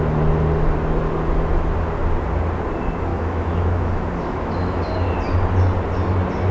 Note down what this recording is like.
City noises captured from the viewpoint above so-called stairs to nowhere.